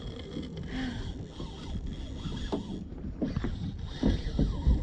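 Spinning reel cranked steadily as a hooked fish is reeled in, a high gear whir that breaks off briefly and resumes, over water slapping against the boat hull.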